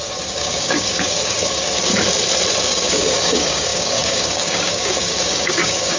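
Ground masala paste frying in oil in a metal kadhai: a steady sizzle with a few scattered small pops.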